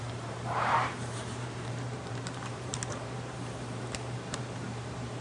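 Light handling sounds of window tint film being worked against a car's door glass: faint ticks and scratches, with one brief rustling swish about half a second in. A steady low hum runs underneath.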